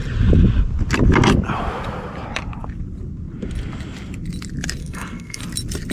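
Handling noise as a ladyfish is unhooked with pliers over a plastic kayak: several dull knocks and bumps, loudest about a second in, then scrapes and small clicks from the pliers and tackle.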